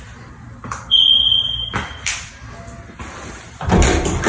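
A single high, steady tone held for about a second and fading out, then a sharp click, and near the end a short, loud burst of knocking and rustling as an interior door is handled.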